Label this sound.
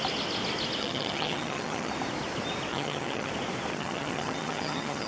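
songbird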